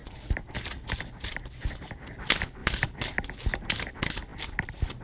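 Deck of tarot cards being shuffled by hand: a run of quick, irregular card flicks and taps, several a second.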